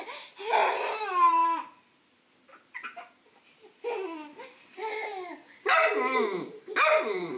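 A toddler's high squeals and babble mixed with a young dog's play barks during tug-of-war. Two sharp barks near the end are the loudest sounds.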